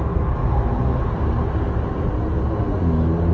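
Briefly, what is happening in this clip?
Low, steady rumble of car engines running.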